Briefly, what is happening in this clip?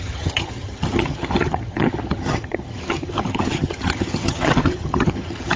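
Close handling noise of fishing gear and a nylon bag: rustling with irregular clicks and knocks.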